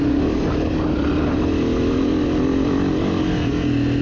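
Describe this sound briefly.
ATV engine running continuously on a trail ride, its pitch rising and falling with the throttle.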